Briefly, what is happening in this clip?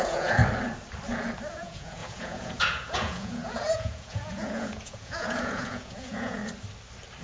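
Four-week-old Vizsla puppies yipping and whimpering as they play, in short irregular bursts, with scuffling and a few sharp knocks.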